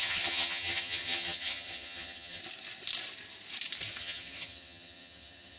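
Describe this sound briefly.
Plastic bubble-wrap packaging crinkling and crackling as it is unwrapped from a small glass lens by hand, with many quick crackles.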